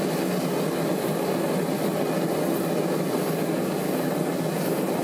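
Red-hot steel knife blade being quenched in oil, the oil flaring and sizzling steadily around the blade. The sound cuts off abruptly shortly before the end.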